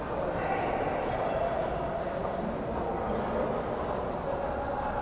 Cologne main train station, entrance hall ambience at night, few people compared to daytimes, announcements, a cleaning vehicle
(Sony PCM D50, internal mics)
Cologne, Germany, 30 September 2013